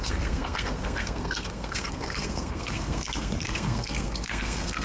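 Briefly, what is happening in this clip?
Kunekune piglets eating grain.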